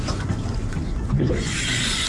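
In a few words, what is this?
fishing reel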